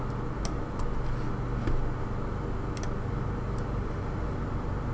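A few sharp, scattered computer mouse clicks and key presses, with a quick pair about three seconds in, over a faint steady low hum.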